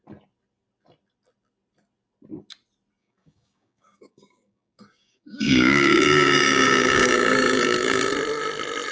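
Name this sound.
burp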